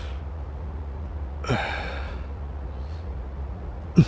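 A man's breathy sighs as he wakes and sits up: a short one at the start and a longer one about two seconds in, over a low steady hum. A short thud comes near the end.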